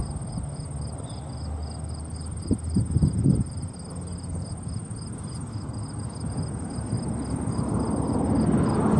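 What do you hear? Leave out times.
Insects chirping: a steady high buzz alongside a fast, evenly pulsing high trill.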